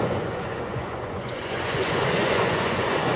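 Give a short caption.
Small Mediterranean waves breaking and washing up a sand-and-pebble shore.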